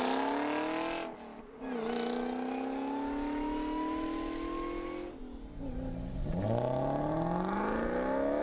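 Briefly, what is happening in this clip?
Ford GT's supercharged V8 launching and accelerating hard through the gears. The engine note climbs steadily in each gear and drops sharply at each upshift, several times over.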